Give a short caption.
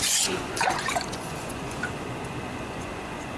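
Hatsukokoro 210 mm gyuto blade stroked back and forth across a wet coarse whetstone, grinding a secondary bevel and raising a burr.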